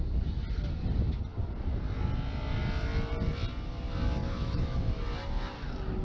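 Gusty wind buffeting the microphone, with the engines of distant drift cars revving. Their pitch rises and falls from about a third of the way in until near the end.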